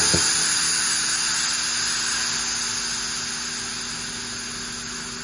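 Air compressor's motor and twin-cylinder pump shutting off as the pressure switch cuts out, spinning down within about half a second. This is followed by a hiss of air venting from the unloader valve that fades away steadily. The hiss dying out is the sign of the repaired check valve holding tank pressure.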